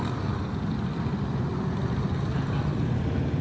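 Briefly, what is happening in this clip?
Motorcycle engines, mostly Harley-Davidson V-twins, running and revving as bikes ride slowly past one after another.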